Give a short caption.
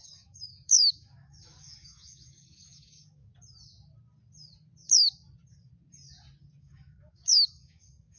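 Female white-eye (pleci) calling: six loud, sharp notes that slide downward in pitch come at irregular intervals over soft, continuous twittering chatter. It is the kind of female call played to prompt male white-eyes to answer and sing.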